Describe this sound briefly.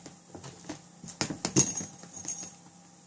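Kittens climbing and pawing at a fabric-covered cat box: scattered scratches, light knocks and rattles from claws and paws.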